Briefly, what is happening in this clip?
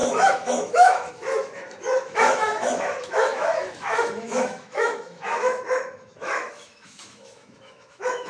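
Shelter dogs barking in rapid bouts of many barks, with short pauses between bouts.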